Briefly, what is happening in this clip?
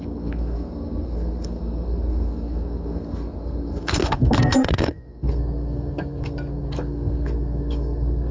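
Steady low room hum with faint, scattered small clicks of eating.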